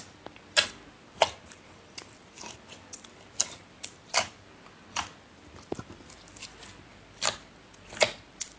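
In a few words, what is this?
slime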